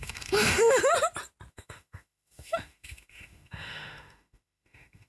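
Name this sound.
cat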